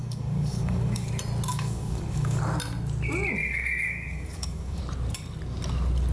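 Steady low machine rumble and noise from work going on nearby, with spoons clinking against soup bowls. A shrill, slightly falling tone lasts about a second, about three seconds in.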